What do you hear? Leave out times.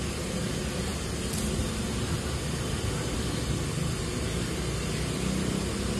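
Steady background rumble and hiss.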